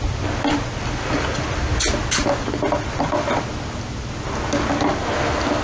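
Scattered light clicks and taps of an ASUS X99-A motherboard being handled and turned in the hands, about eight in all, the loudest about half a second in, over a steady hiss.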